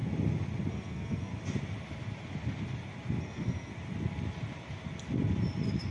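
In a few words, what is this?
wind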